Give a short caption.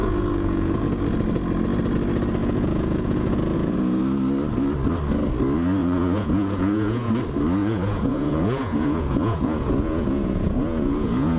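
Dirt bike engine heard from on board, revving up and falling back again and again as the bike rides a rough dirt trail and climbs a steep hill.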